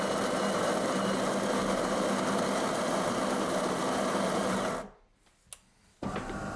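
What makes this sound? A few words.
coffee grinder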